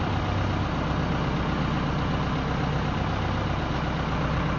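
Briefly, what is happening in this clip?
RNLI lifeboat launch tractor's engine idling steadily, an even low running sound with no change in speed.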